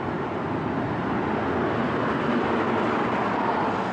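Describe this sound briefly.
Jet airliner engines passing.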